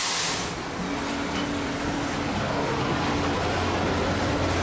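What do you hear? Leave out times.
Diesel fuel rushing from a truck-stop pump nozzle into a semi truck's fuel tank.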